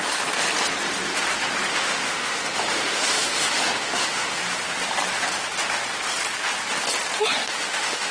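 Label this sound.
paper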